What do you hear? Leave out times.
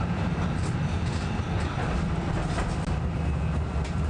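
Interurban tram running on worn, poorly kept track, heard from on board.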